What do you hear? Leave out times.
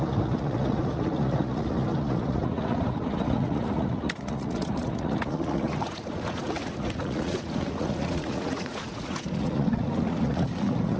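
A fishing boat's engine running steadily.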